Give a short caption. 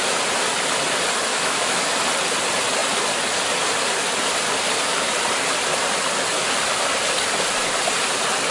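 Small waterfall pouring between boulders into a pool, a steady rush of falling and splashing water.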